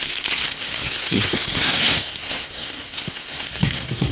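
Plastic bags crinkling and rustling as a gift is unwrapped, with two short bumps near the end.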